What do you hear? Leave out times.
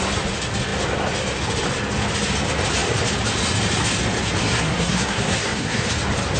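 Freight train of tank cars rolling past on the rails, a steady wheel-on-rail noise that holds level throughout.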